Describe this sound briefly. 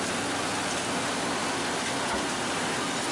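Steady din of processing machinery on a factory trawler's canning line.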